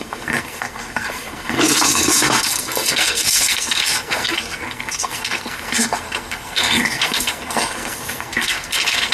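French bulldog puppy chewing and mouthing a plastic rattle toy: irregular clicks and clattering of hard plastic, busiest about one and a half to two and a half seconds in and again near the end.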